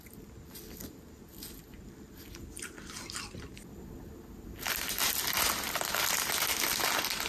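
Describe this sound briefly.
Two small clicks and faint scattered crackles.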